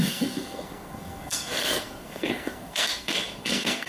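Wet lip smacks and mouth clicks from eating a mouthful of squirty whipped cream. There is a loud smack at the start, another about one and a half seconds in, then a quick run of about five sharp smacks near the end.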